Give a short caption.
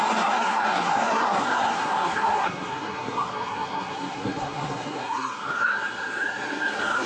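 Emergency-vehicle siren, likely a police car, changing pattern.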